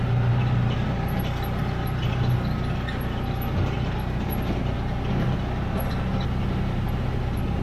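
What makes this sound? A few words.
UTV engine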